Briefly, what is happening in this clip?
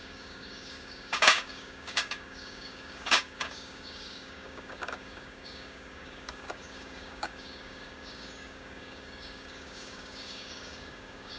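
Irregular metallic clinks and clanks of bolts and hand tools being handled in a steel parts tray on top of a diesel engine.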